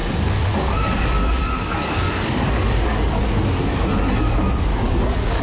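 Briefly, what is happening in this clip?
Big Thunder Mountain Railroad mine-train roller coaster running along its track: a loud, steady low rumble and rattle of the cars.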